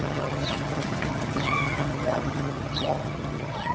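Outdoor ambience: a steady background rumble with a few short, high calls scattered through it, some sliding downward and one arching call about one and a half seconds in.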